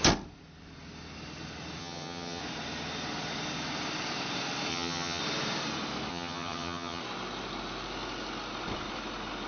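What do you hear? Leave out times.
2010 Ford Super Duty bucket truck's engine idling steadily.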